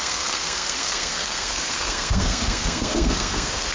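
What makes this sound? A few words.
thunderstorm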